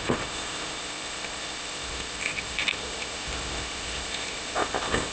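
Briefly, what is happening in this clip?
Screwdriver clicking and scraping against the breaker plate and parts inside an open MerCruiser 3.0L distributor. The noises are scattered small clicks.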